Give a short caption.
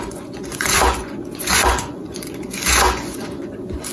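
Chef's knife slicing green onions on a plastic cutting board.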